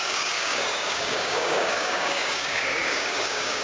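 Electric 1/10-scale RC stadium trucks running on an indoor dirt track: a steady noisy rush of their motors and tyres on the dirt.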